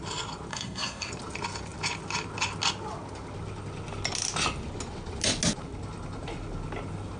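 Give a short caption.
Scattered light metallic clicks and clinks of small parts being handled as a Vespa largeframe engine's flywheel is fitted onto the crankshaft and its nut and washer are picked up.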